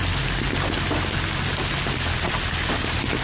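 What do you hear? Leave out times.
Steady rain.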